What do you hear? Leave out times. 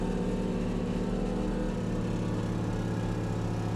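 Cammed LS V8 pickup engines under hard acceleration as the trucks race side by side, heard from inside the cab. The sound jumps abruptly several times.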